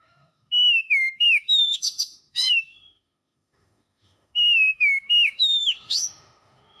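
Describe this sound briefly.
Oriental magpie-robin singing loudly.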